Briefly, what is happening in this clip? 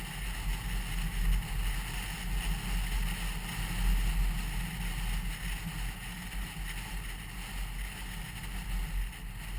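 A car driving on a country road: a steady low rumble of tyres and engine with wind noise.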